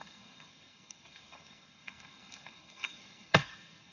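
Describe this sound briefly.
Batoning wood with a fixed-blade knife: a wooden baton strikes the spine of the knife as it is driven through a short log.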